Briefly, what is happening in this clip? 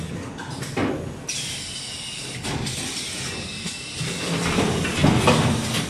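Automatic pineapple peeling machine running: a steady mechanical hum with some hiss as it spins and peels a pineapple, broken by a few sharp clunks of the mechanism.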